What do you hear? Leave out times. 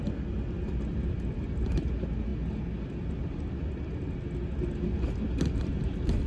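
Truck engine and road noise heard from inside the cab while driving: a steady low drone with a few short clicks.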